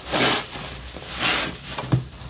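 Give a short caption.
Wet foam sponge lathered with mouthwash being rubbed and squeezed in a sink of soapy water.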